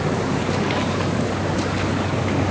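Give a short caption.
Shallow rocky river rushing steadily through rapids and a small whitewater chute over rock ledges.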